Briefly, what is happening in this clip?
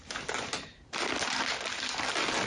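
Plastic packaging crinkling as it is handled and opened by hand.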